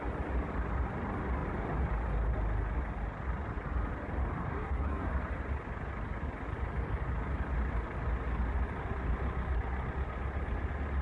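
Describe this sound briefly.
Van engine running with a steady low rumble and road noise, heard from inside the cabin as it moves slowly in a traffic jam.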